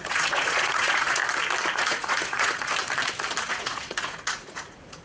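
Audience applauding, a dense patter of many hands clapping that starts suddenly and dies away to a few last claps about five seconds in.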